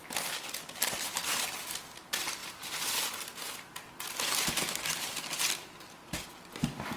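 Tissue paper rustling and crinkling as hands move it around inside a shoebox, in several bursts, with two thumps near the end.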